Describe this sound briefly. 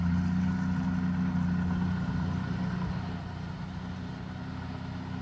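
Komatsu D31P crawler dozer's diesel engine running steadily.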